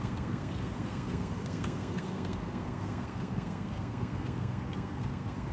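Steady rumble of road traffic, with a few faint small clicks scattered through it.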